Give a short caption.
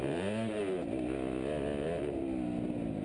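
Yamaha YZ250F's 250 cc four-stroke single-cylinder engine revving up and falling back again and again as the motocross bike is ridden hard on a dirt track.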